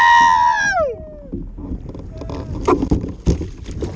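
A long, high-pitched yell of celebration that falls away about a second in, followed by water splashing and knocks against the kayak.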